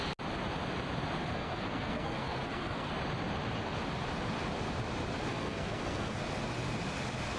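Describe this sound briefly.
Steady, loud rush of water falling in a waterfall, with three very brief dropouts.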